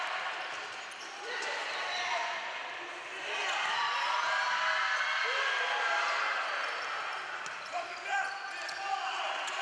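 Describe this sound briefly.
Indoor futsal match sound in a sports hall: the ball being kicked and bouncing on the wooden court, with voices talking over the play.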